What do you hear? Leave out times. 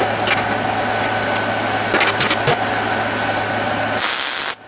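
MIG welder laying short tack welds on sheet steel.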